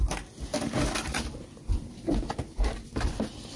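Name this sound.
cardboard box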